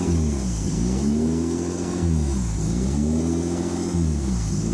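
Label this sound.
car engine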